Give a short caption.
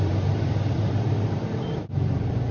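A heavy truck's diesel engine running at low revs as the truck is manoeuvred into position.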